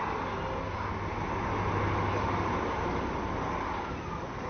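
DB Class 216 diesel-hydraulic locomotive running steadily as it passes, its engine giving a continuous low hum under a steady mechanical drone, a little louder around the middle.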